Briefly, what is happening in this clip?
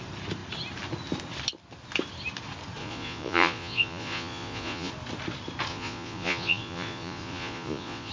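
A tied horse moving about on dirt, with scattered soft knocks and scuffs from its hooves and lead rope. Short high chirps come and go over a steady outdoor background.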